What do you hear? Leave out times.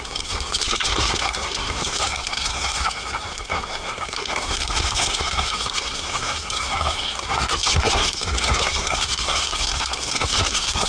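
Downhill mountain bike clattering and rattling continuously as it rides over a rough dirt trail, with a steady low rumble underneath.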